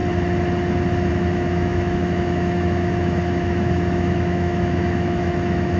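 Room tone: a steady low hum with a few constant pitches and a faint hiss, unchanging throughout.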